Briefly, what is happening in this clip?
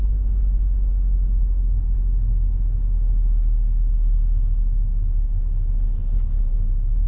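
Peugeot 406 sedan on the move: a steady low rumble of engine and road noise.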